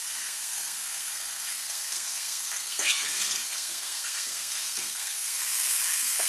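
Pieces of raw lamb shoulder sizzling in hot oil in a steel karahi as they are seared, with a louder surge of sizzling about two and a half seconds in. A spatula stirs the meat around the pan in the second half, adding a few light knocks.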